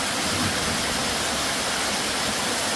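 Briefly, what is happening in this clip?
Heavy rain pouring down steadily in a tropical storm downpour, one even, unbroken rushing noise.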